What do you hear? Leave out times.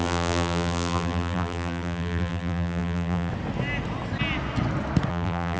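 Wind buffeting the microphone over the background voices of players on the pitch.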